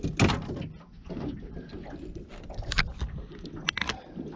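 Knocks and clatter of a landing net and gear being handled aboard a small fishing boat as the net is readied for a hooked fish: several sharp strikes, the loudest about half a second in and more near the end, over a steady low rumble.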